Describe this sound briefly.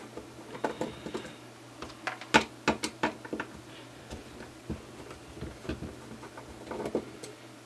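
A screwdriver taking the screws out of the back panel of an LED PAR can's metal housing: scattered light clicks and taps as the screws turn, come loose and are handled. A faint steady hum runs underneath.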